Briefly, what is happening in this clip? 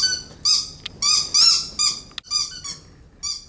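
Dog squeaky toys squeaking over and over as Italian greyhounds bite and chew them: quick runs of short, high-pitched squeaks.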